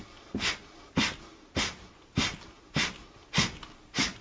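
A person breathing out hard in short, even bursts, about one every 0.6 seconds, in time with jogging in place and punching the arms forward.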